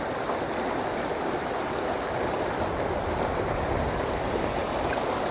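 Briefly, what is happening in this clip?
River water rushing steadily over rocks and through riffles, an even, unbroken noise.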